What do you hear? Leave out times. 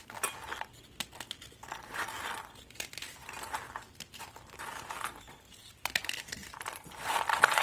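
Oreo cookies being broken apart by hand in a stainless steel bowl: faint, intermittent crunching and snapping of the biscuit pieces.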